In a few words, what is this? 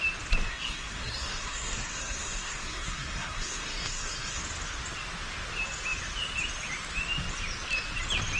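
cat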